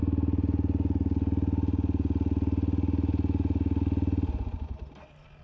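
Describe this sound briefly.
ATK 350cc Enduro dirt bike engine running steadily at low revs, with an even pulse of firing strokes.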